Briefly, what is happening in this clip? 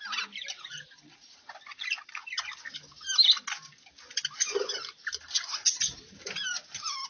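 A flock of budgerigars chattering and squawking, a dense, rapid, high-pitched warble that comes in busy bouts with short lulls between them.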